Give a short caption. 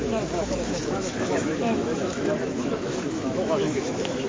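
Many men talking at once in a crowd, an unbroken murmur of overlapping voices with no single clear speaker.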